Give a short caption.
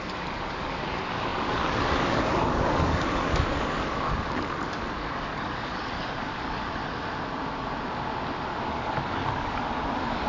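Cars passing along a street, three of them, each a swell of tyre and engine noise that rises and fades.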